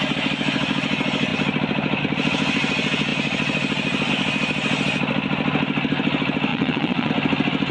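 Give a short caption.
Stationary engine running steadily, belt-driving a circular saw as planks of coconut wood are ripped. The saw's hissing cutting noise rises and falls over the engine's even beat.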